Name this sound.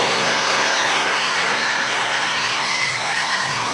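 biscuit joiner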